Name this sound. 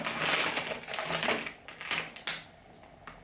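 packaging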